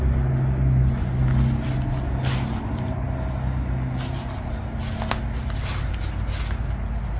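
Footsteps crunching over dead leaves and debris, a handful of separate scuffs and crackles from about two and a half seconds in, over a steady low rumble.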